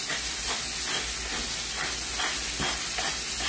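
Food sizzling in pans on a gas stove: a steady hiss with irregular small crackles and spatter pops.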